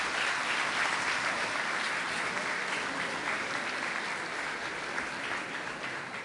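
An audience applauding with many hands, slowly fading toward the end.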